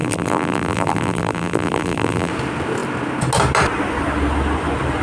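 Metal ladle stirring thick tomato gravy in a large aluminium pot, with light scrapes and small clicks over a steady hiss, then two sharp knocks of the ladle against the pot a little after three seconds in.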